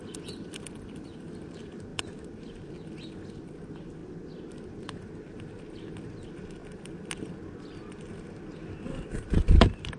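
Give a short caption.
Scattered sharp clicks and taps of a male Eurasian bullfinch pecking at seeds in a plastic-bottle feeder, over a steady low hum.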